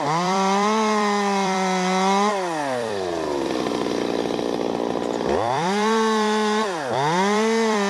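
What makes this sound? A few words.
chainsaw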